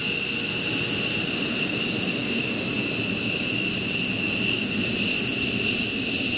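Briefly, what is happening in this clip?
McDonnell Douglas F-15 Eagle fighter jets taxiing past, their twin turbofan engines whining with several steady high tones over a low rumble.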